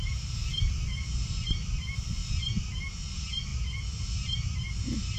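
Outdoor field ambience: a steady low rumble with a small animal's short high chirp repeating about twice a second. A brief low call sounds about four and a half seconds in.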